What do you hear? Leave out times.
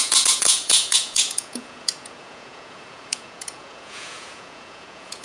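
Rigid Speedcuffs handcuffs and a bunch of keys being handled and unlocked: keys jangling and the steel cuffs clicking and rattling in short bursts.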